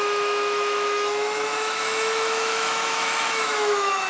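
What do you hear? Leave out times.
A few light knocks of wood being handled.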